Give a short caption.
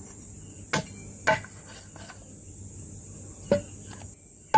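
Knife and cleaver chopping lamb shanks on a wooden cutting board: about a dozen sharp chops at irregular intervals, with softer cutting and scraping sounds between them. Insects keep up a steady high buzz behind the chopping.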